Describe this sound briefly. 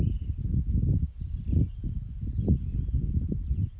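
Wild outdoor soundscape.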